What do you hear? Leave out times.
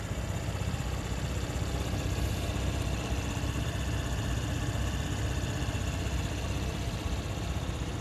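2022 Honda Metropolitan 49 cc scooter's single-cylinder four-stroke engine idling steadily through its exhaust.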